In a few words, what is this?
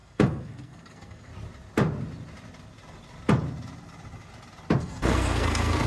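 diesel engine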